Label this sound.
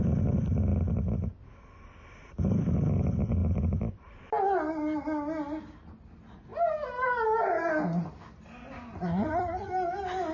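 dog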